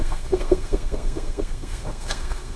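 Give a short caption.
Close-miked eating: biting into and chewing a small mahjong-tile-shaped dessert piece, with irregular wet smacks and clicks of the mouth.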